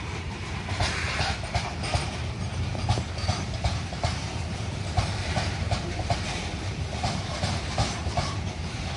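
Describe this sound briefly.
Open freight wagons of a long goods train rolling past, their wheels clicking over rail joints in a steady run of clacks over a continuous low rumble.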